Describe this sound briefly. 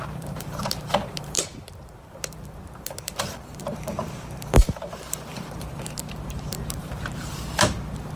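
Scattered clicks and knocks from a travel trailer's metal entry steps and door.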